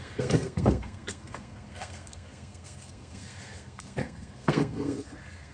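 Handling knocks on a wooden workbench: a couple of clunks about half a second to a second in as an electric motor on its sheet-metal mount is moved and set down, then another cluster of knocks and rubs around four to five seconds in.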